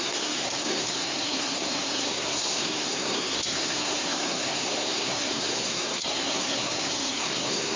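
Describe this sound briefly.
Shallow stream flowing steadily, with a scattering of short sharp clicks over it.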